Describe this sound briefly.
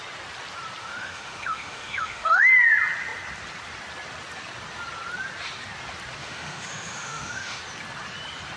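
Forest birds calling.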